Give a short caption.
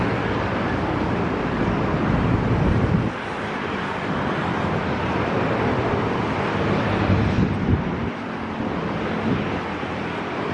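Steady roar of a twin-engine jet airliner on final approach, gear down, mixed with the noise of road traffic.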